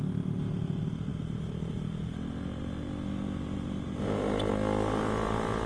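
Honda Sonic 150R's single-cylinder engine running under way. The revs climb a little about two and a half seconds in, then the throttle opens near four and a half seconds in and the engine runs louder and harder.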